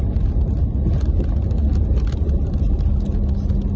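Steady low rumble of a car heard from inside the cabin: engine and road noise. A faint steady hum joins about three seconds in.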